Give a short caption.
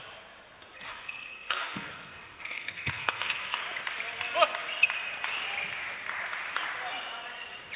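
Badminton rally heard faintly in a large hall.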